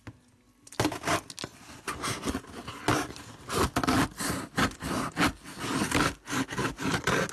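Cardboard shipping box being opened: packing tape tearing and cardboard flaps scraping and rustling in quick, irregular bursts with sharp clicks, starting about a second in.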